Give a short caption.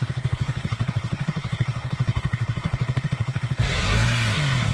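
KTM Duke 200 BS6's single-cylinder four-stroke engine idling steadily through its underbelly exhaust.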